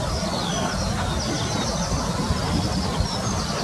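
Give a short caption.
Wetland bird ambience: many short, high bird chirps and calls scattered throughout.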